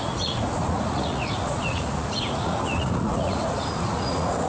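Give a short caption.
Outdoor garden ambience: small birds chirping on and off over a faint steady high tone.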